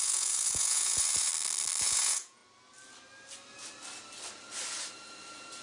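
MIG welder arc running steadily as a steel tube is tack-welded to a steel base plate, stopping abruptly about two seconds in. Afterwards a few light metallic ticks and taps.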